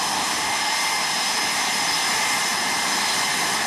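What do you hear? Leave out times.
Jet whine and roar from F/A-18F Super Hornets' twin General Electric F414 turbofans at taxi power as the fighters roll past.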